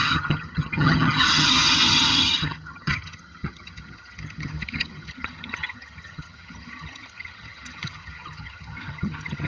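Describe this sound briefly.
Scuba diver breathing through a regulator underwater, slow and regular, about three breaths. Each breath is a rumbling gush of exhaled bubbles.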